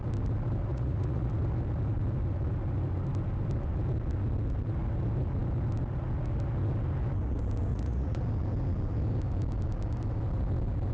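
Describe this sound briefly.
Steady, loud low rumble picked up by an outdoor nest camera's microphone, with faint scattered clicks.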